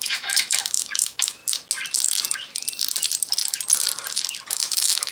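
Chunky gold-tone link chain handled close to the microphone: links clinking and rattling against each other in a quick, irregular run of small clicks, a few louder ones standing out.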